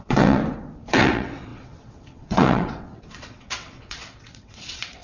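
Metal toggle-clamp latches on a kiln door being released with three sharp clacks, each ringing briefly, then fainter clicks and knocks as the heavy door swings open.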